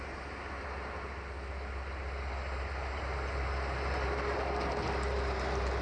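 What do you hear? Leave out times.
Road traffic passing.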